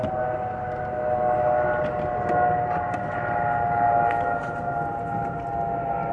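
Distant siren: a sustained chord of several steady tones, held with little change in pitch, with faint clicks over it.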